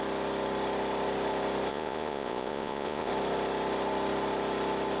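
WEN 56203i inverter generator's small four-stroke engine running at a steady speed with eco mode off, under load from a portable air conditioner.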